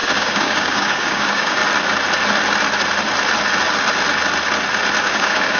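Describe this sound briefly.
Electric mixer grinder's motor switching on abruptly and running steadily at high speed, grinding dried ginger into fine powder in its steel jar.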